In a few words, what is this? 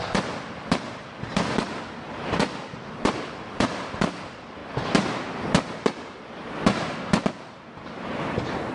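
fireworks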